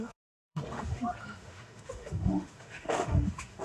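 Macaques calling: a string of short, rough, irregular calls and grunts. The sound drops out completely for about half a second shortly after the start.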